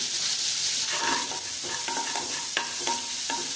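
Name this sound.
frying pan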